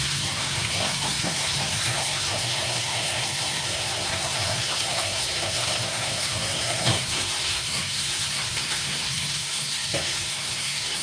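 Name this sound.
frying food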